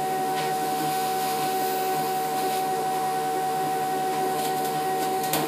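Electric potter's wheel spinning with a steady, quiet motor hum and whine, with a few faint brief clicks and rubs as wet hands and a sponge work the clay.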